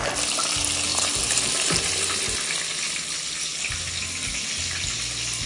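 Chicken deep-frying in hot oil: a steady sizzle and bubbling.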